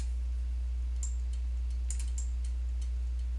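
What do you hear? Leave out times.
Scattered clicks of a computer mouse and keyboard, about eight in all, over a steady low electrical hum.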